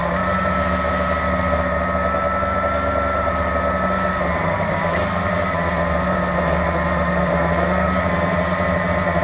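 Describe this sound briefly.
Blade 350QX quadcopter's electric motors and propellers buzzing steadily in flight, the pitch wavering up and down as the motor speeds keep shifting.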